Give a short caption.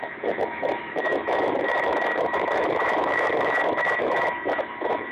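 Kamov Ka-26 helicopter in flight, heard loud and steady from inside the cabin: its two radial piston engines and coaxial rotors, with a steady high whine.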